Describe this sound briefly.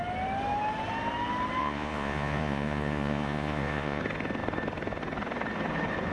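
Bell 412 twin-turbine helicopter running steadily as it flies overhead carrying its water bucket.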